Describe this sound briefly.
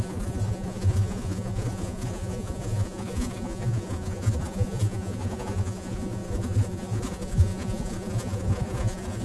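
Steady, loud low rumble with a faint droning hum over it, unchanging throughout.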